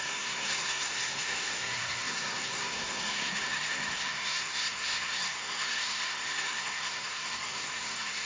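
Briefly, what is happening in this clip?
Cordless drill spinning a 400-grit sanding disc against a clear-coated alloy car wheel: a steady motor whine with abrasive rubbing as the clear coat and tarnish are sanded off, the drill running below full speed.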